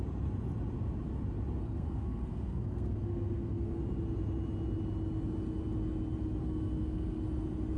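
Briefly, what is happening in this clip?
Cabin noise of a Boeing 737 MAX 8 in descent on approach, heard from a window seat beside its CFM LEAP-1B engine: a steady, loud rush of airflow and engine drone.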